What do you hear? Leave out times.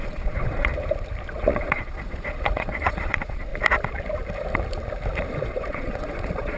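Underwater ambience picked up by a camera below the surface: a steady water hiss with scattered sharp clicks.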